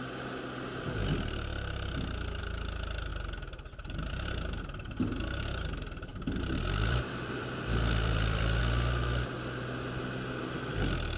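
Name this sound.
tractor engine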